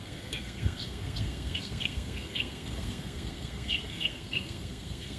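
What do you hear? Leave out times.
A flock of small birds chirping: many short, high calls scattered all through, over a low, steady rumble.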